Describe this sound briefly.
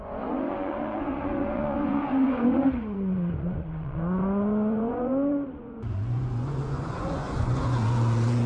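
Rally cars driven flat out on gravel forest stages, one after another. Their engines rev up and fall back through the gears.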